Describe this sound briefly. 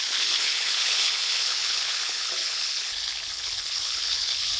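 Small whole potatoes tipped into hot fat in a large black pan over a wood fire, sizzling loudly.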